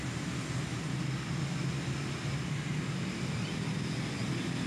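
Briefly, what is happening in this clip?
Outdoor background.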